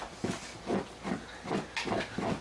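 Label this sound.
dog panting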